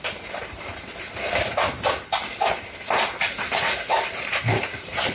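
Three-week-old miniature poodle puppies nursing: faint suckling and smacking with small puppy noises, many short sounds in quick succession, busier after about a second and a half.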